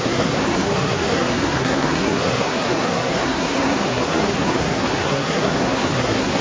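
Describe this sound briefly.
Whitewater rapids rushing steadily over boulders, a constant, even rush of churning river water.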